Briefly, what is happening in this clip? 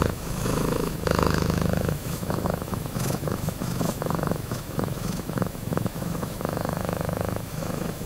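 Domestic cat purring, faint and continuous, swelling and easing with each breath in and out.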